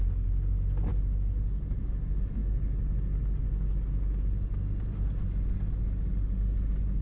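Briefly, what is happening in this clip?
Steady low rumble of engine and road noise heard inside the cab of a Toyota Hilux pickup driving on a wet mountain road.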